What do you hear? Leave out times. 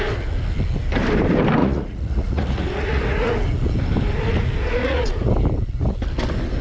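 Mountain bike ridden fast over paved rollers and a wooden ramp: wind rushing on the microphone, knobby tyres rolling on the surface with a hum that rises and falls as speed changes, and scattered knocks and rattles from the bike over bumps and landings.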